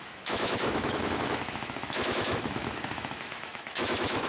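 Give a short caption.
Full-auto machine-gun fire from several guns on a firing line: long rapid bursts that overlap and run almost without a break, with only short pauses between strings.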